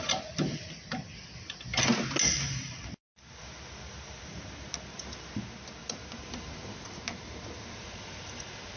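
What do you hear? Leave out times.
Metal open-end wrench clicking and clinking against the nuts at the base of a Solex 30 PIC carburettor as it is turned by hand, in scattered irregular taps.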